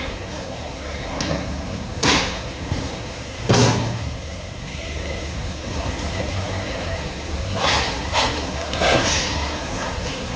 Cra., Medellín, Antioquia, Colombia - Ambiente Baño UdeM
Nombre: Ambiente baño UdeM
Hora: 11:00 am
Coordenadas: 6°13'55.5"N 75°36'45.0"W
Dirección: Cra. 89 ##30d-16, Medellín, Antioquia UdeM Bloque 10
Descripción: Sonido de un baño de la universidad de medellin de la facultad de comunicaciones
Sonido tónico: Se escucha constantemente sonidos de agua pueden venir de la canilla o de los inodoros, puertas y personas caminando
Sonido sonoro: Se escucha aveces como cierres de bolsos, secandose las manos.
Tiempo: 3:00 min
Grabado por Stiven Lopez Villa, Juan José González, Isabel Mendoza, Manuela Gallego
Antioquia, Región Andina, Colombia, September 2021